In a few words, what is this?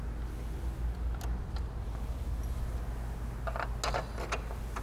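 rowing machine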